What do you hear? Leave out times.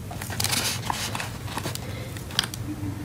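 Pencil scratching on paper in short, separate strokes.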